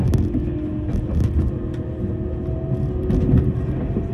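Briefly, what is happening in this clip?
Electric train running, heard from inside the carriage: a steady rumble of wheels on rail with irregular knocks.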